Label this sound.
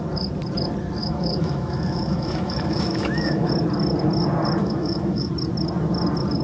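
cricket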